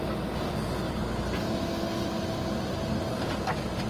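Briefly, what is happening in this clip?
JCB 3DX backhoe loader's diesel engine running while the rear backhoe digs.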